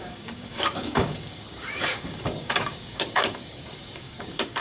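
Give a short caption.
Irregular plastic clicks and knocks from the control-panel console of an LG TurboDrum top-load washing machine being worked loose with a screwdriver, with a couple of short squeaks among them.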